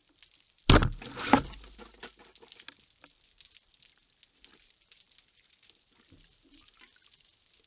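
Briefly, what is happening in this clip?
Underwater shot of a Matador speargun: a sudden loud crack as it fires.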